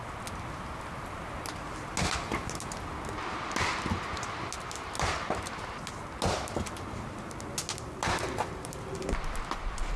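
Splitting axe chopping logs on a block: five sharp chops one to two seconds apart, with lighter knocks in between.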